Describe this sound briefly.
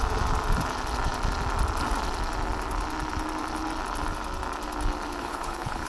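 Teverun Blade GT II electric scooter being ridden: wind buffeting the microphone and road rumble, with a faint wavering whine from the motor.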